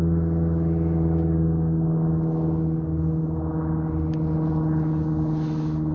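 A steady low hum with overtones, holding one unchanging pitch: a machine running continuously.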